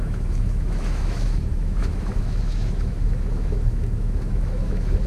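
Fishing boat's engine running steadily under way, a low even hum, with wind buffeting the microphone over it.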